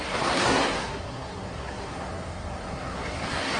隘門沙灘, Huxi Township - In the beach
In the beach, Sound of the waves
Zoom H2n MS +XY